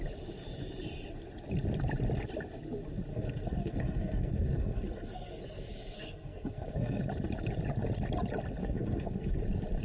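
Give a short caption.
Scuba regulator breathing underwater.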